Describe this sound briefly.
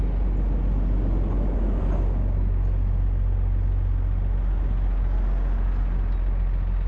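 A car transporter truck driving, its engine giving a steady low drone under road and wind noise, heard from a camera on the roof of the minibus it carries.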